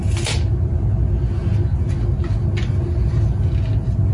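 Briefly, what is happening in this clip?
Steady low machine rumble in a workshop.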